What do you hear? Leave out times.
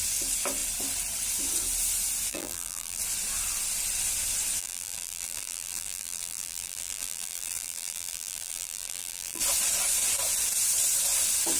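Onion and spice masala sizzling in a non-stick pan after a splash of water, stirred and scraped with a wooden spatula, with scattered light taps of the spatula against the pan.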